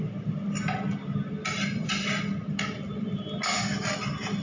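Kitchen utensils knocking and scraping on the counter during cooking: a handful of short clinks and scrapes, the sharpest knock a little past halfway, over a steady low hum.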